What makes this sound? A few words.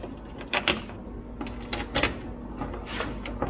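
car door parts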